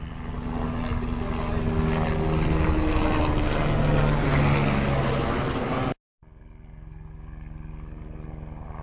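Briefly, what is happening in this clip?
Helicopter passing close by: a loud rotor and engine sound whose pitch slides down as it goes past. After a cut it is farther off, a quieter, steady hum.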